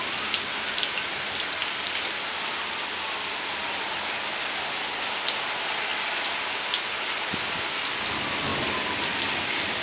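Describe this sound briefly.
Heavy downpour: a steady, loud hiss of rain pouring down.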